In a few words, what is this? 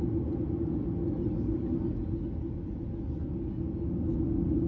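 jet engine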